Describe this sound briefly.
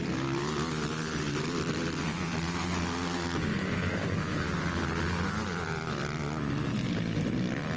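Motocross dirt-bike engines revving hard as the bikes race round a dirt track, the pitch rising and falling again and again as they accelerate and ease off.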